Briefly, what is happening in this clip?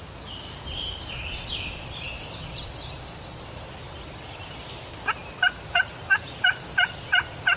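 Turkey calling.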